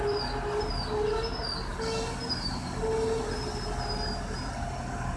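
SA132 diesel railcar pulling in along a station platform: a steady low engine and running rumble with a string of short squeals, about one or two a second. The sound cuts off abruptly near the end.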